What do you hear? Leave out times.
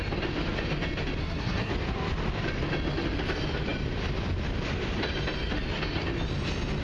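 Freight train of covered hopper cars rolling steadily past, its steel wheels running over the rails in an even, continuous rumble.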